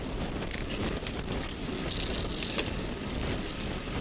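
Wind buffeting the microphone of a bike-mounted action camera at riding speed, a loud steady rumble with road noise and a few short clicks and rattles.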